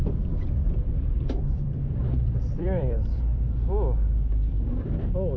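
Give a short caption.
Nissan Silvia S15's engine heard from inside the cabin during a drift run, revving up and down in long swells over a steady low drone.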